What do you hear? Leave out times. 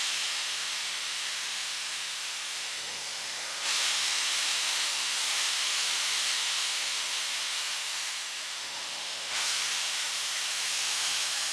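Reading 4-8-4 steam locomotive No. 2102 pulling away slowly with its cylinder cocks open, blowing a continuous hiss of steam.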